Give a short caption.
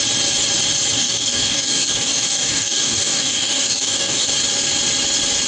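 CNC lathe turning a ductile iron roll: the insert cutting the iron under flood coolant, a steady high-pitched cutting hiss over the lathe's steady machine tones.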